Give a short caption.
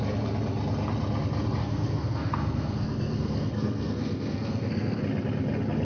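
Modified 1400-horsepower 2003 Mustang SVT Cobra's V8 running loud and steady at idle, shortly after being started.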